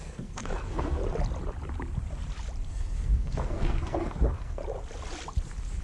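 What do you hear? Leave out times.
Canoe paddle strokes in calm water: irregular gurgling, splashing and dripping as the blade goes in and comes out, over a steady low rumble.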